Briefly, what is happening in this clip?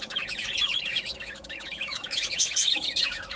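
A flock of budgerigars chattering.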